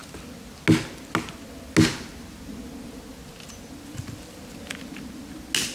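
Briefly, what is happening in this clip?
Dry dead branches being broken up by hand for firewood.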